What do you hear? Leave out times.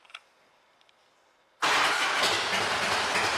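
Harley-Davidson Fat Boy's V-twin engine running steadily through Python aftermarket exhaust pipes, loud, with a fast even pulse.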